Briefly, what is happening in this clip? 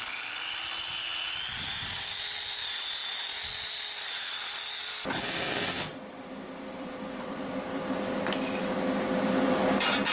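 Harbor Freight electric surface conditioning tool with a wire drum running.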